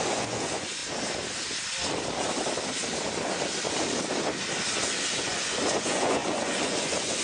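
Steam locomotive working past at close range, its exhaust and escaping steam making a steady, dense rushing noise.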